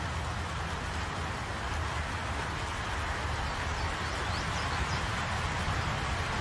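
Steady rain falling on trees and grass, an even hiss with a low, constant rumble underneath.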